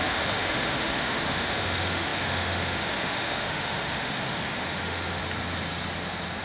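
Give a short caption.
Class 150 Sprinter diesel multiple unit pulling away under power, its underfloor Cummins diesel engines running with a steady low drone.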